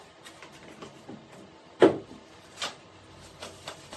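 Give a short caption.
Workbench handling sounds.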